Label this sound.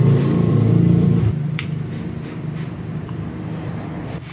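engine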